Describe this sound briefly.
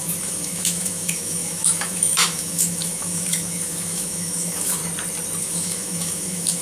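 Close-miked eating sounds.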